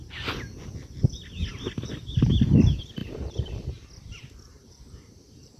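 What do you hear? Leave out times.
Jungle babblers giving scattered short, sharp calls, over a steady high insect drone.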